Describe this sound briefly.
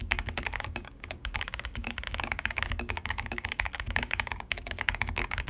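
Continuous fast typing on a custom mechanical keyboard: a Lychee G80 with Krytox 105-lubed Gateron White Pro linear switches, lubed stabilizers, painter's tape mod and off-white XDA keycaps.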